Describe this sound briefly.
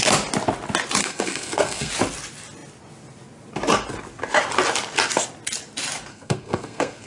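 Trading card pack wrappers being torn open and crinkled in irregular bursts, with cards handled between them.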